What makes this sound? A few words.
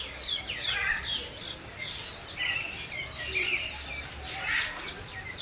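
birds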